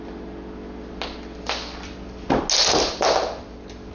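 Handling and movement noise as a handheld microphone is snatched away and tossed aside: a few short rustling swishes, the loudest about two and a half to three and a half seconds in, over a steady low hum.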